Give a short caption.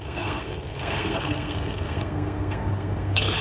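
Minced fish patty sizzling in hot oil in a wok, with a metal spatula scraping against the pan as it works under the patty.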